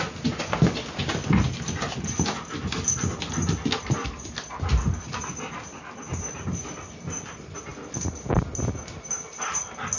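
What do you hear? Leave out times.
A German Shepherd panting as it snaps at a cat teaser.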